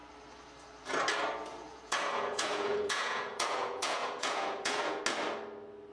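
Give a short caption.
Hammer striking the steel sheet of a bin being tack-welded, each blow ringing like metal: a couple of single blows.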